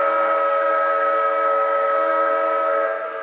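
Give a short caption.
Horn of an MTH Premier O-gauge SD90/43MAC model locomotive's sound system, playing a Union Pacific AC6000 sound set.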